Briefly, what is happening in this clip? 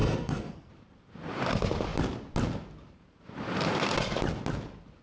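Aerial fireworks shells bursting in rapid volleys of sharp bangs.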